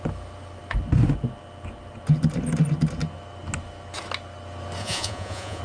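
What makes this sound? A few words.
snack bag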